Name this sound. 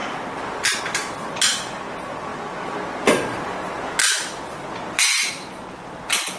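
tube cutter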